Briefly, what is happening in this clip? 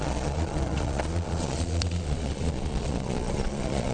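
SGP E1 tram running on its rails, heard from the cab: a steady low hum and rumble of the running gear.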